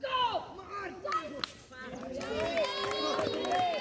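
Several young men's voices shouting and calling out during a kho kho game, growing into overlapping long calls in the second half, with two sharp smacks about one and a half seconds in.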